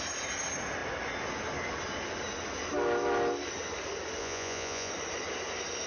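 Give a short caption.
Amtrak passenger train of two GE Genesis diesel locomotives and bilevel cars rolling past at speed, a steady rumble of engines and wheels on rail.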